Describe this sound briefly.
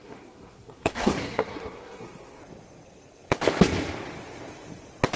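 Fireworks going off.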